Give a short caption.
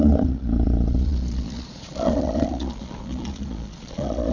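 Mother cat, a golden British Shorthair, purring close to the microphone while her newborn kittens nurse.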